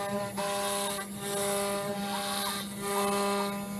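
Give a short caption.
CNC router spindle whining steadily while a 1/8-inch two-flute end mill routes letters into a board.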